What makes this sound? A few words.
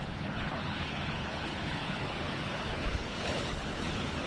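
jet engine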